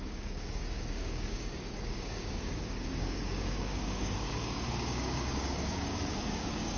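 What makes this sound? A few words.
bus engine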